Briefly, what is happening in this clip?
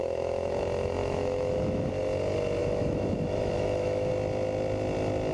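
Predator 212 single-cylinder four-stroke engine of a Doodlebug mini bike running under way as the bike is ridden, heard loud and close from on the bike.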